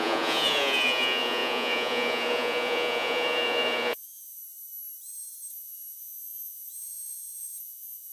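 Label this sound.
thickness planer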